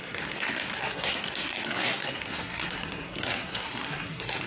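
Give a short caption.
Clear plastic zippered pouch crinkling and rustling as hands handle it and open it, an irregular stream of crackles and light taps.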